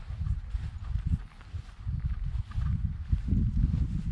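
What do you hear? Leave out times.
Dogs (a chocolate Labrador and a springer spaniel) sniffing and rustling through long grass close to the microphone, over a low, uneven rumble.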